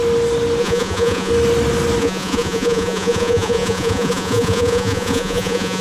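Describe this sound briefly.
A faint steady hum: one mid-pitched tone held without change, with a fainter higher tone above it and low background noise.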